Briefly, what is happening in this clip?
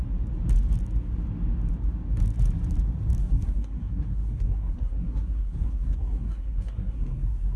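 Steady low rumble of a car's engine and tyres on the road, heard from inside the moving car, with scattered light clicks and knocks.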